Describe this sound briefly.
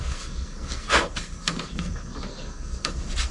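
Light knocks and taps of wooden boards being set onto and shifted on a wooden shelf frame.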